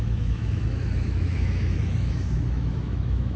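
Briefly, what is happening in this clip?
An engine running at a steady idle: a constant low rumble with no change in speed.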